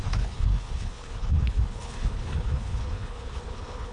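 Honeybees buzzing steadily around open hives in an apiary, over a louder low rumble.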